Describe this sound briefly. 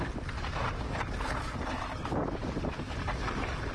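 Wind buffeting the camera microphone over the rumble of a mountain bike's tyres on a rocky dirt trail, with frequent short clatters as the bike rattles over rocks.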